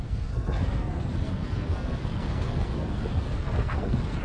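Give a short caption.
Wind buffeting a GoPro microphone while riding down a groomed ski slope, with the hiss of edges scraping over the snow.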